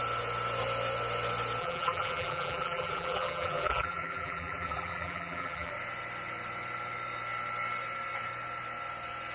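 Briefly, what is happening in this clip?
An electric machine's motor running steadily with a high whine over a low hum.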